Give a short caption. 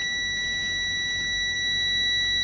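Truck dashboard warning buzzer sounding one steady, unbroken high tone with the ignition key turned to on and the diesel engine not running.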